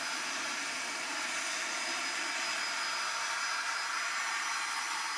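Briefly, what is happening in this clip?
The two rear-mounted General Electric CF34 turbofan engines of a Bombardier CRJ200 regional jet running, a high steady whine over a rushing noise, growing steadily louder as the jet comes closer and moves onto the runway.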